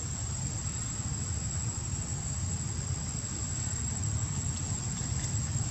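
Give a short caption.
Insects droning steadily on one high, unbroken pitch, over a low rumbling noise.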